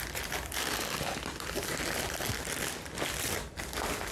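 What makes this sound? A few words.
plastic bag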